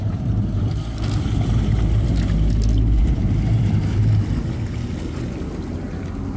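Boat engine rumbling low while a boat is eased into its dock at slow speed; the rumble swells for a few seconds, then drops off suddenly about four and a half seconds in as the throttle is eased back.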